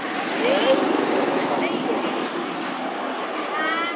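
Outdoor ambience: a steady wash of background noise, with short high chirping calls scattered through it and a brief pitched squealing call just before the end.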